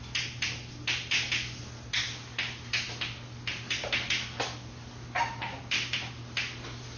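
Chalk writing on a blackboard: a quick, uneven run of short scratches and taps, a few per second, as each stroke is made. A steady low hum lies underneath.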